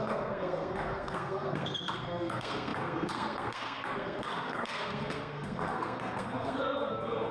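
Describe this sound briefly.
Table tennis play: the celluloid ball clicking off rubber paddles and bouncing on the table in repeated rallies and serves, with voices talking throughout.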